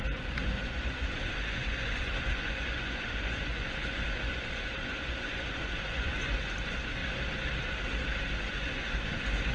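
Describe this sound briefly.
Engineless soapbox car on a go-kart chassis rolling downhill: steady rolling noise of its slick tyres on rough asphalt.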